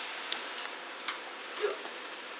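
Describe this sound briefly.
A utensil knocking and scraping against the side of a pot while glass noodles are stirred in water, in irregular light clinks, a few louder ones among them, over a steady low hiss.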